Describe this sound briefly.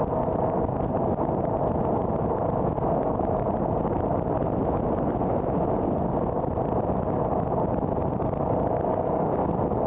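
Car driving at a steady pace: constant road and engine noise with a steady hum and no changes.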